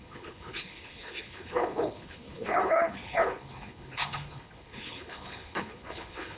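A dog whimpering faintly, a few short whines about one and a half to three and a half seconds in, with a couple of soft clicks later.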